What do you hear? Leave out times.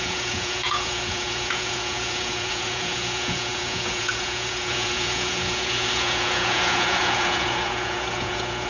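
Pork sizzling in a pot with fresh soy sauce.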